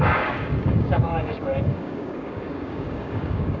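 Indistinct voices of people talking, one short remark about a second in, over a steady low rumble on the camcorder microphone. There is a brief noisy burst at the start.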